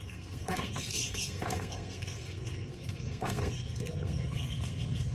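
Bird-market ambience: caged birds fluttering and knocking about in wooden cages, four sharp knocks spread over a few seconds, with faint chirping over a steady low hum.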